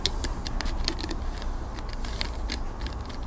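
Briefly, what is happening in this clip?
Plastic water bottle being handled and its cap twisted, giving a run of small sharp clicks and crackles over a steady low rumble.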